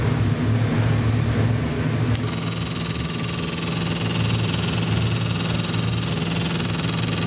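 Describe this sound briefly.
Ford 351 Windsor-based 408 cubic-inch stroker V8 on an engine dyno, idling.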